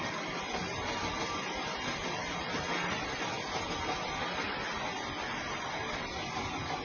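Sawmill saw and machinery running steadily as a timber slab is sawn, a loud continuous hiss-like noise that fades out near the end.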